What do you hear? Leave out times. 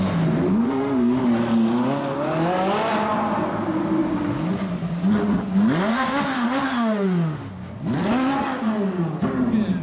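Supercar engines revving hard.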